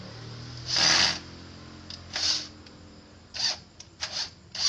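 Small electric screwdriver driving a bolt into a plastic motorcycle headlight housing: a low motor whir that stops about three seconds in, with five short harsh bursts of noise, the loudest about a second in.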